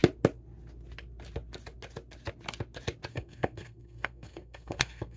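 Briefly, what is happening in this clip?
A deck of tarot cards being shuffled by hand: a quick, irregular run of card snaps and clicks.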